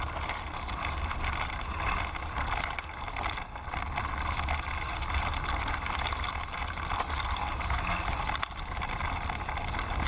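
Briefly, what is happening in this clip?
Steady wind rumble on the action-camera microphone, mixed with the noise of a mountain bike's tyres rolling over a dirt and gravel trail at speed on a descent.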